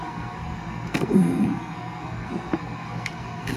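Subwoofer speaker wires being pulled off an amplifier's terminal block by hand: a few light clicks and rustles of plastic connectors and wire over a steady background hiss, with a brief murmur about a second in.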